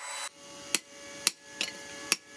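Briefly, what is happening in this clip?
Hand hammer striking a steel axe head, forged from car leaf spring, on a steel post anvil.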